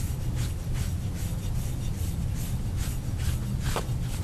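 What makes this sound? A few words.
scraping tool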